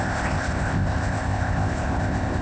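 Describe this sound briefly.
Steady low rumble with an even hiss over it, with no distinct event standing out.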